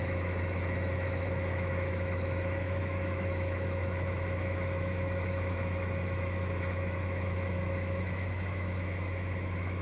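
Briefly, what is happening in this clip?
Diesel engine of a Komatsu PC200 amphibious swamp excavator running steadily as the machine works, a loud, unbroken low drone.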